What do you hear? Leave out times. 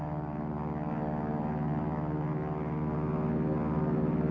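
Propeller aircraft engines droning steadily, one continuous pitched hum.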